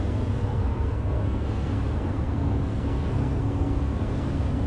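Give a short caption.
Freeman 34 catamaran running at speed: the steady drone of its outboard engines under the rush of water and spray along the hull, with some wind on the microphone.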